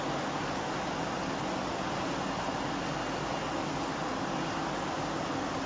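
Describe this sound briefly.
Glass bottle frosting production line running: a steady, even machinery noise with a faint high whine throughout.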